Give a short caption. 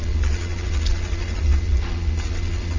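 Stencil brush scrubbing paint onto tricoline fabric through a stencil, in faint, soft scratchy strokes, over a loud, steady low hum.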